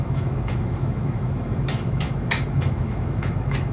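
Tarot deck shuffled by hand: a string of crisp card snaps, about three a second, with a pause of about a second after the first few, over a low steady hum.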